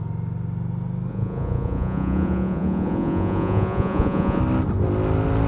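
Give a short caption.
2023 Indian FTR Sport's V-twin through its stock exhaust, accelerating hard in Sport mode: the engine pitch climbs and drops back at each upshift, several times.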